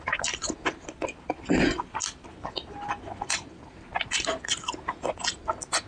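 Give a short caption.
Close-miked chewing and wet mouth sounds of a person eating a fish curry meal with rice, irregular smacks and clicks with a few louder crunchy bites.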